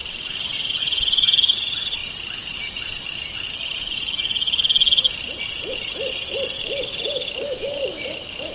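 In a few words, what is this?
cricket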